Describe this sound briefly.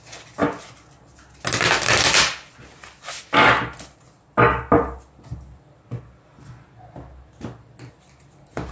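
A tarot deck being shuffled by hand: scattered soft slaps and rustles of the cards.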